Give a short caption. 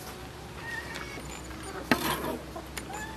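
Chickens clucking with short calls, over a few sharp knocks.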